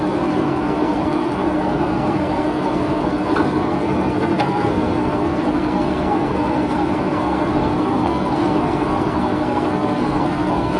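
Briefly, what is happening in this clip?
Enco model 111-3940 engine lathe running with no load, its 7-1/2 horsepower motor and headstock gearing giving a steady, even hum as the chuck spins.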